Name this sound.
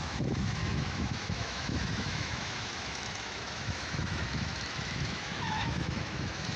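street ambience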